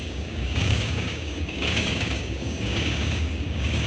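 Freight cars of a long mixed-freight train rolling past at speed: a steady rumble and rattle of wheels on the rails. The noise swells about once a second as the wheel sets go by.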